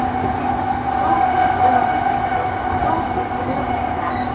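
Running sound of a JR electric commuter train at speed, heard from aboard: a low rolling rumble of wheels on rail with a steady hum held at one pitch.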